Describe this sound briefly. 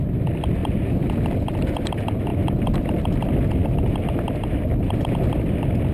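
Mountain bike riding a rocky desert dirt trail.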